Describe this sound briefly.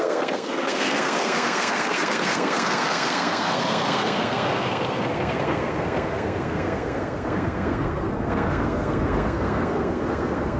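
Wind rushing and buffeting over the microphone on a moving motorcycle.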